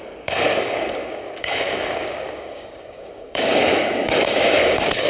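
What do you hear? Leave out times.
Shotgun shots, about ten in all at uneven spacing: a few loud ones close by, others fainter and farther off. Each loud shot trails off in a long echo.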